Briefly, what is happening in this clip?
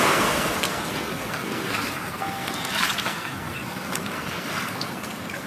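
Sea waves breaking and washing up a pebbly beach.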